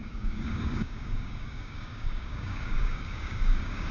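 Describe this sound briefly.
Stiff wind buffeting the microphone with an uneven low rumble, over the wash of breaking surf.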